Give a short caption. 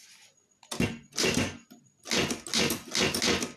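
Prima manual typewriter being typed on.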